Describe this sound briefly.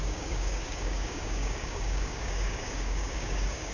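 Shallow rocky creek running over stones: a steady, even rush of water.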